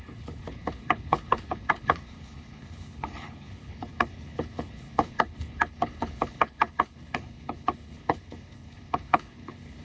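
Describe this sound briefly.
Cleaver chopping braised pork carnitas, skin and offal on a plastic cutting board.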